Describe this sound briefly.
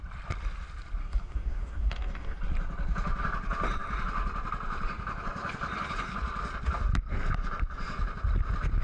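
Water gurgling and rushing around a diver's camera.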